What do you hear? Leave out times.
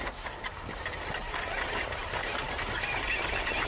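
WPL B-1 1:16 RC truck's small electric motor and geared drivetrain whirring as it crawls over dirt, with frequent small crunches and clicks from the tyres on soil and grit.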